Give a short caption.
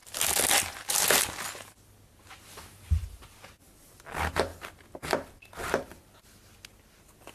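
Kitchen knife slicing through crisp komatsuna stalks on a wooden cutting board, a long run of crunchy cuts. This gives way to fewer, quieter snaps and rustles as a clump of shimeji mushrooms is pulled apart by hand.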